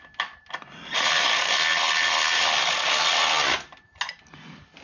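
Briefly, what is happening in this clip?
Cordless ratchet spinning in three bursts.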